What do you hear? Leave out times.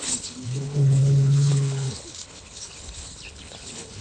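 A young Holstein–Gyr crossbred bull lowing with low, drawn-out moos.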